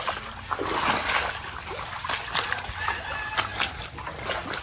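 Footsteps splashing through shallow muddy floodwater: an irregular run of wet steps.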